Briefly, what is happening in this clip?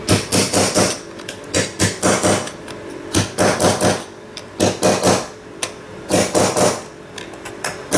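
Hand tools scraping and rubbing bare diecast metal of a Corgi Riley Pathfinder model in quick strokes.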